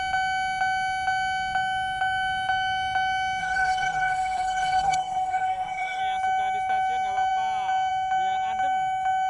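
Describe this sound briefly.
Railway level-crossing warning bell ringing on one pitch, struck again and again at an even pace: the signal that a train is approaching and the barriers are closed.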